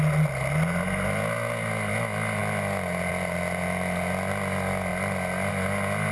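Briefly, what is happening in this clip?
Yamaha YZ250F dirt bike's four-stroke single-cylinder engine under way, its pitch rising and falling over and over as the throttle is opened and closed along the trail.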